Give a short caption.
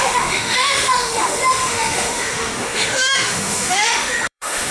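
Many children's voices chattering and calling out over one another, with short high-pitched squeals now and then.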